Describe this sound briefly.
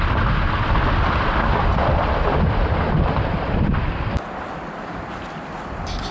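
Wind buffeting the microphone outdoors.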